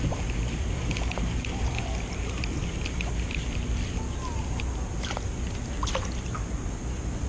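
Light water sloshing against a small plastic boat's hull, with scattered faint clicks and a steady low rumble underneath.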